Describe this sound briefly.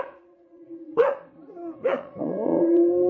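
Dogs barking and howling: five short sharp barks.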